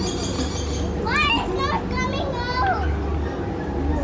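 Children's high-pitched voices, excited calls and squeals rising and falling, over a steady background hum and crowd din.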